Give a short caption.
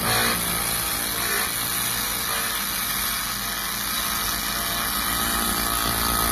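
500 W pulsed laser cleaner ablating paint from a perforated steel sheet: a steady high-pitched hissing buzz as the beam burns the coating off.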